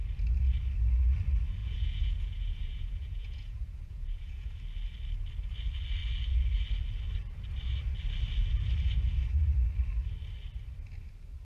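Wind buffeting an action camera's microphone during a tandem paraglider flight: a heavy low rumble that swells and eases in gusts, with a thin high hiss of rushing air over it.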